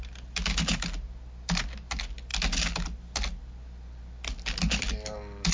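Computer keyboard typing: quick runs of keystrokes with short pauses between them, and a gap of about a second around three and a half seconds in.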